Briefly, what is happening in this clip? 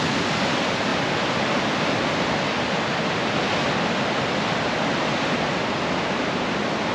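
Heavy sea surf breaking over a rocky shore.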